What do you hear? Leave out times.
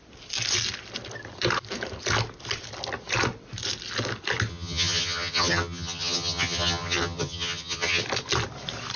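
Hands squeezing and pressing slime, giving rapid, irregular wet clicks and pops.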